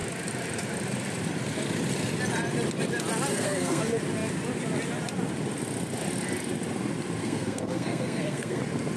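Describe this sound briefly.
Steady rush of wind buffeting a handlebar-mounted camera's microphone as a Decathlon Triban RC 100 road bike is ridden at speed, mixed with tyre and road noise and passing city traffic.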